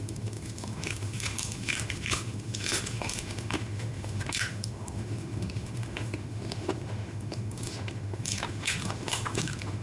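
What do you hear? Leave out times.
Close-miked sounds of a person eating chicken curry and rice by hand: irregular chewing, biting and crunching, with sharp mouth clicks scattered throughout.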